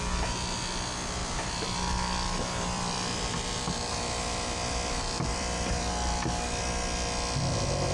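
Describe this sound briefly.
Electric hair clippers buzzing steadily while trimming hair at the back of the neck.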